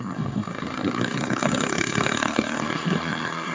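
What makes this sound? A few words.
pony engine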